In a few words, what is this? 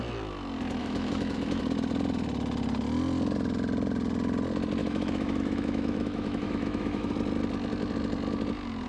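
motorcycle engine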